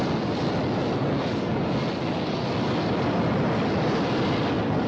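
Rocket engines at launch: a loud, steady rush of noise with no tune in it.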